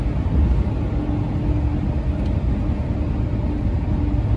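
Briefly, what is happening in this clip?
Road noise from 33x12.50 Fuel Gripper MT mud-terrain tires on pavement, heard inside a pickup's cab at highway speed: a steady low rumble.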